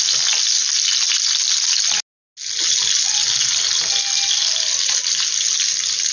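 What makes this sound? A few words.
frying fish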